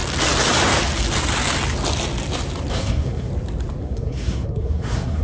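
Parcel packaging rustling and crinkling as it is unwrapped by hand. It is loudest about a second in, then fades to faint scattered rustles.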